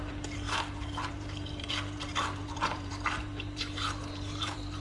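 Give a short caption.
Freezer frost being crunched.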